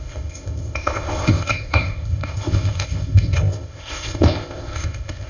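Light metallic clicks and clunks of a Ford 6F55 front differential's spider and side gears being turned by hand inside the case while a steel pin is handled, with a sharper clunk about four and a half seconds in.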